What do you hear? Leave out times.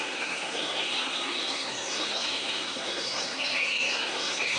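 Small birds chirping and twittering in spells over a steady hiss, like a nature ambience.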